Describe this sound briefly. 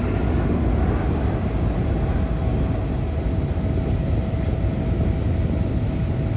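Airbus A350-1000 jet airliner flying past during a display.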